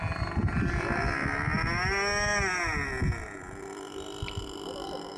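Graupner Epic Victory RC model plane's motor and propeller whining as it flies past, the pitch swelling up and falling away twice. Wind buffets the microphone in the first half.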